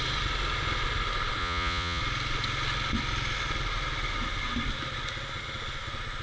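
Honda ATV engine running steadily, with one short knock about three seconds in.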